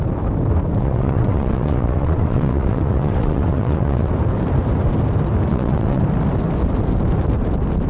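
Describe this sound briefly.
Wind buffeting the microphone of a camera on a moving bicycle: a steady, loud rumble from the rush of air while riding along a wet road.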